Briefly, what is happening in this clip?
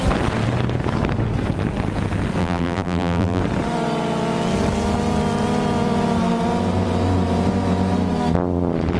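DJI Phantom 2 quadcopter's electric motors and propellers buzzing, heard from the camera mounted on the drone, with wind on the microphone. The pitch steps up and down as motor speeds change.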